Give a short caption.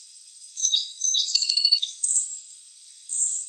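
Black-capped chickadees calling: a stream of short, high chirps and twitters.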